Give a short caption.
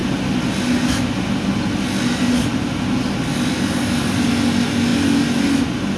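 Mini-Polimat bench polishing machine running steadily.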